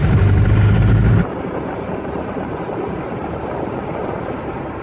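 A moving vehicle's low rumble, loud for about the first second and a half, then cutting off abruptly to a quieter, steady hiss.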